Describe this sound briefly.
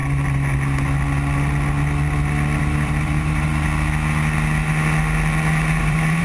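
Racing kart engine running hard under the driver.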